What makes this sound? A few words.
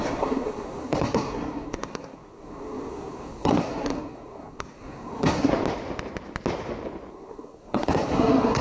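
fireworks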